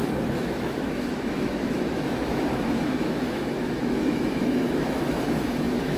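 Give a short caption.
Express train's passenger coaches rolling past as the train pulls out, their wheels rumbling steadily on the rails with a clickety-clack over the rail joints. The sound grows slowly louder as the train gathers speed.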